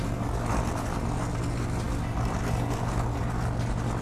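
Harley-Davidson Street Bob's V-twin engine running steadily at highway cruising speed, with wind rush over the rider's microphone.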